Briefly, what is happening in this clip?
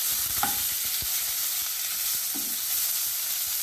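Minced pork frying with chopped garlic in oil in a nonstick wok, with a steady sizzle. A wooden spatula stirs and breaks up the meat, with an occasional knock or scrape against the pan.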